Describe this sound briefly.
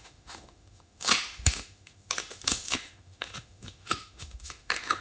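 Hard plastic containers clicking and tapping as they are opened and handled.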